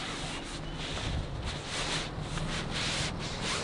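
A steady rustling, rubbing noise with irregular faint scrapes.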